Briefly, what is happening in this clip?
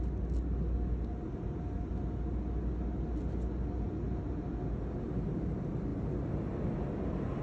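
Automatic drive-through car wash heard from inside the car.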